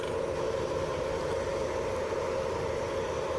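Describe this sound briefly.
Wood lathe running steadily while a carbide-tipped Easy Finisher tool cuts into the inside of the spinning wooden bowl.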